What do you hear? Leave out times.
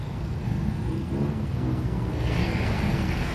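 Road traffic: motor vehicle engines running and passing, with a steady low rumble throughout.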